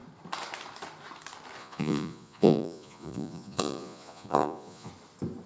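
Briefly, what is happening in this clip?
Cat breakfast being handled at floor level.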